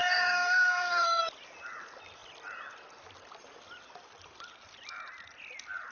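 A rooster crows once, a single long call of about two seconds that ends abruptly. After it, small birds chirp softly in the background.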